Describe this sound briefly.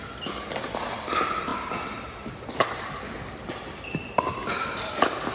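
Pickleball paddles striking the hard plastic ball in a rally: a series of sharp pops.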